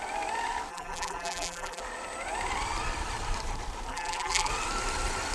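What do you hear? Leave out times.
Traxxas X-Maxx RC monster truck's brushless electric motor and drivetrain whining, the pitch rising and falling with the throttle, over the rumble of the tyres through grass, heard from the truck's onboard camera.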